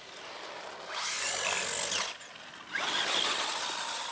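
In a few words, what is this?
RC car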